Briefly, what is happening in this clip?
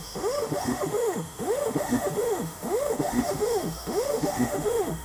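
NEMA 23 stepper motor driven by a TB6600 driver from a 36 V supply, running a repeated back-and-forth test move: its whine rises and falls in pitch over and over.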